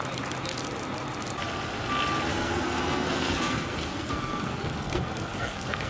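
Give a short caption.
Steady rain hiss throughout.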